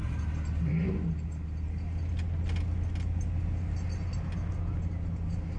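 Steady low drone of engine and road noise heard from inside a car's cabin while driving. There is a short louder sound about half a second in, and a few faint clicks a couple of seconds later.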